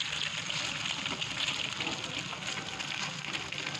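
An egg sizzling on a hot flat griddle (tawa): a steady hiss full of fine crackles.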